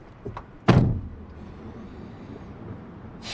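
Car door shut with one loud thunk about half a second in, after a couple of small clicks. A low steady hum follows, with a brief hiss near the end.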